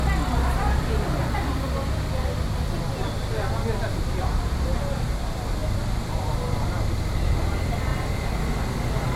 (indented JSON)
{
  "title": "Ln., Sec., Bao’an St., Shulin Dist. - Walking through the traditional market",
  "date": "2012-06-20 10:36:00",
  "description": "Cicadas called, Walking through the traditional market\nBinaural recordings\nSony PCM D50 + Soundman OKM II",
  "latitude": "24.99",
  "longitude": "121.43",
  "altitude": "20",
  "timezone": "Asia/Taipei"
}